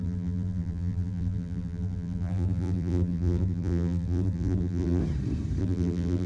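ATV engine running hard under throttle, with the revs rising and falling as it drives through wet grass.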